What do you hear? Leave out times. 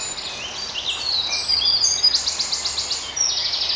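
A chorus of several songbirds singing at once, with overlapping chirps, trills and whistles.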